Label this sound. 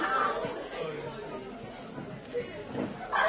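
voices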